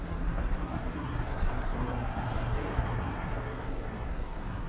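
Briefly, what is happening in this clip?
Car on a city street with a steady low engine and road rumble.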